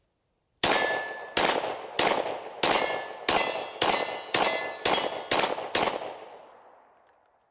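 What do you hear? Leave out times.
Springfield Armory M1A Scout Squad .308 rifle: light clicks and clacks of a magazine being seated and the rifle readied.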